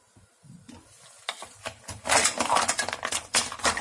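Green-lipped mussel shells clattering against each other and the pot as they are stirred with a wooden spatula in simmering red wine: a quick, uneven run of clinks and knocks that starts about one and a half seconds in, after a near-silent start.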